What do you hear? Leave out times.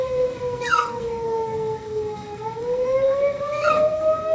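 Tornado warning siren wailing.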